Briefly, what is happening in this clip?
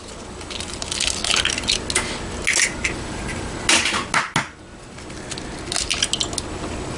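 Store-bought eggs being cracked and opened over a glass mixing bowl: clusters of sharp taps and crunches of eggshell, several times, with the shells pulled apart between them. A steady low hum runs underneath.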